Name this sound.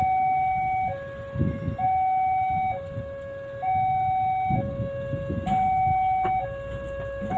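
level-crossing alarm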